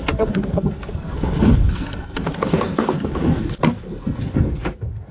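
Wind on the microphone and water slapping against a fibreglass boat's hull, with scattered short knocks and clicks.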